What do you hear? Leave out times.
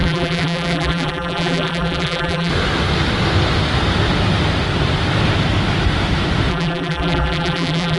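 Steady rushing of a waterfall's falling water, heard close by from beneath the rock overhang behind the falls.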